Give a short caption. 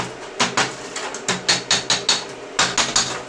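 Stick-welding (MMA) arc with a 2.5 mm electrode at 100 amps.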